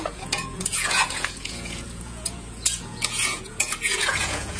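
A spoon stirring a pot of simmering mutton curry, with a series of irregular scrapes and clinks against the steel pot.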